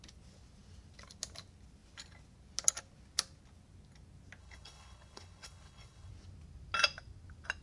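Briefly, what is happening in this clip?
Irregular light metallic clicks and taps of a small open-end wrench being fitted and turned on the compound-rest nuts of a 1930s LeBlond Regal lathe carriage.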